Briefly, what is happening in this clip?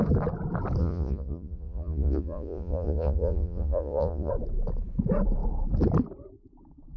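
Sea water sloshing and splashing around a camera held at the water's surface, with wind rumbling on the microphone.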